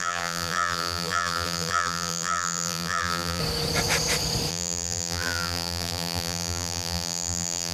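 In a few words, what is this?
crow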